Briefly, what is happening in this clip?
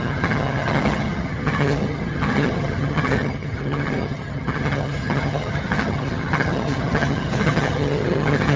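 Double-stack container freight train rolling past close by: a steady rumble of wagons, wheels clacking over the rail, with some high wheel squeal.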